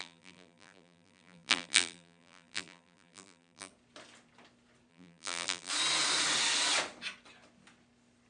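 Cordless drill driving a screw up through a ceiling curtain track into the wood above, one steady run of about a second and a half. Before it come scattered light clicks and knocks from handling the track and its metal hooks.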